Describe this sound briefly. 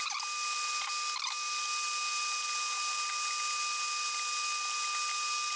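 Steady whirring hiss of a running fan with a constant whine of a few steady tones.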